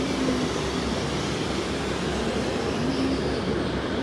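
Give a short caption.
Aquarium air pump driving a sponge filter, with air bubbling in the tank.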